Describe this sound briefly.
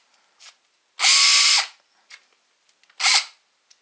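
DeWalt 18V three-speed cordless hammer drill run in six short trigger pulls, its motor spinning up with a rising whine and winding down each time.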